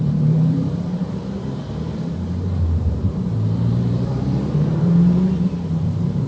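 Car engine accelerating on a race circuit, its pitch climbing and then dropping back several times as it works through the gears.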